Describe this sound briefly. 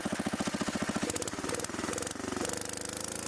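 Freshly rebuilt Kohler K161 single-cylinder engine of a Wheel Horse 702 garden tractor running as the tractor plows snow, its speed rising and falling a few times.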